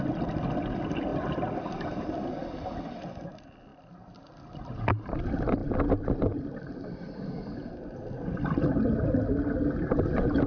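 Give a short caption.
Scuba regulator breathing heard underwater: rumbling, gurgling exhaust bubbles.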